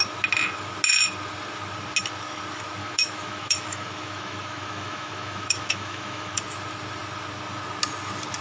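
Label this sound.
spoon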